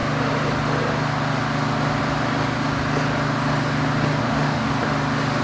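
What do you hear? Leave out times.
A steady low mechanical hum with no change in level, the running sound of a machine or fan in a workshop.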